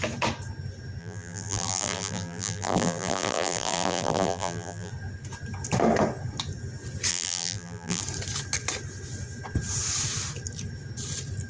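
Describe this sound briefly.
Intermittent rustling and crinkling, with a few light knocks, as things are handled close to the microphone. The bursts come at irregular intervals.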